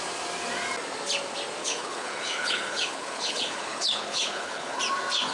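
Small songbirds chirping: a run of short, high, falling chirps, about a dozen, starting about half a second in, over faint steady background noise.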